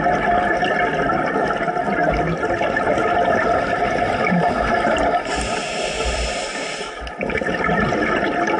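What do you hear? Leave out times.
Scuba regulator breathing heard underwater: a churning, bubbling exhalation noise, broken at irregular intervals by short hissing inhalations.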